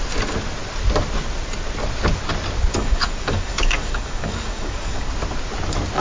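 Irregular light clicks and taps of a screwdriver and copper wires against the metal of an electrical breaker panel as wires are worked into place.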